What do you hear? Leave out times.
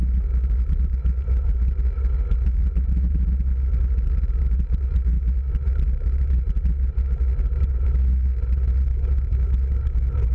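Steady low rumble of wind buffeting a handlebar-mounted camera on a road bike rolling along a paved road, mixed with tyre and road vibration through the bars.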